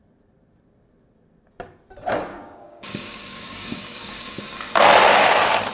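Silent for about two seconds, then caramel-coated nuts rattling and clinking against a stainless steel bowl and dragée pan, turning louder about four and a half seconds in as they are poured out onto a plastic tray.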